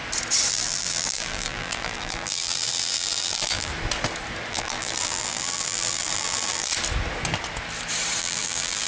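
Cordless impact wrench running in four bursts of about a second each, the third one longer, spinning down the nuts that hold a wheel spacer to a Jeep Wrangler's rear hub. Light metal clinks fall between the bursts.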